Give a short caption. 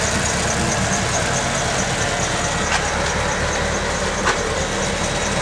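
Homemade belt-driven lathe running steadily while turning a steel workpiece: a constant machine hum with a thin high whine.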